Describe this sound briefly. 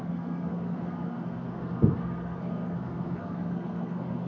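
Steady low mechanical hum from equipment in the room.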